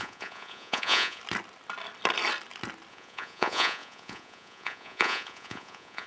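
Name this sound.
hockey puck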